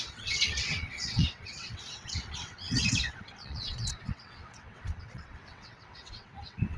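Birds chirping and calling in trees, many short high calls coming thick in the first few seconds and thinning out later, with a few low thumps in between.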